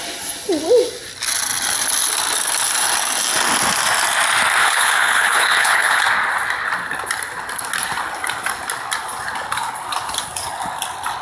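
Lionel toy train running fast on its track: a clattering rattle of wheels on the rails full of quick clicks. It gets loud about one and a half seconds in as the train passes close by, and drops to fainter clicking a little before the halfway point.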